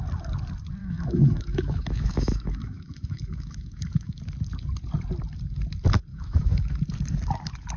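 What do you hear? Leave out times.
Muffled underwater sound of water moving around a swimmer's camera.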